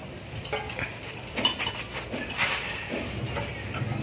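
Light, faint clinks and handling noise from a small steel corner trowel and foam sponge, with a few faint animal calls in the background.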